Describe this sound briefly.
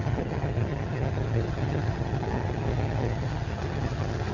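Freight train cars rolling past at speed: a steady rumble with the wheels clacking over rail joints.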